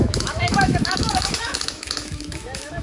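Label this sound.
airsoft gun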